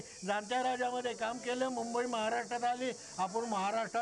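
A man talking continuously in Marathi, over a steady high-pitched hiss.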